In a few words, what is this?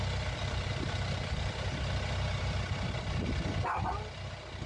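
tractor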